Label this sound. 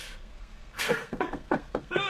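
laughter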